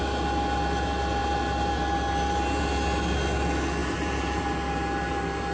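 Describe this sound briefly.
SEAFLO 4-inch in-line 12 V bilge air blower running steadily at about half speed on a DC speed controller: an even rush of air with a constant whine.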